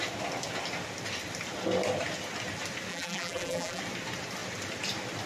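Heavy rain falling steadily, with scattered drips pattering on hard surfaces.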